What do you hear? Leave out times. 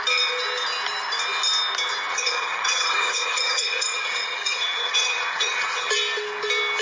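Many bells clanking and ringing without a break on a flock of sheep milling and grazing, with dense irregular clinks over overlapping ringing tones.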